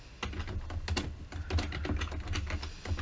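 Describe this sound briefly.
Typing on a computer keyboard: irregular runs of quick key clicks with short pauses between them, over a steady low hum.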